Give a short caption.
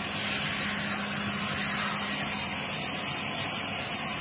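Horizontal band sawmill running steadily, its band blade cutting lengthwise through a large log.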